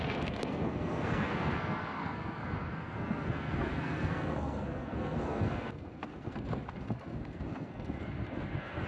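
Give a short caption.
Wind rushing over the microphone during a bicycle ride along a road.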